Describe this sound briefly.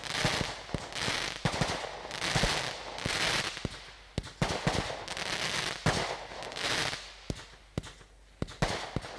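Lesli Dezemberfest 20 mm compound firework battery firing.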